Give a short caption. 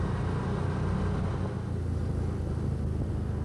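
ATV engine running steadily under way, with wind and road noise on the onboard microphone.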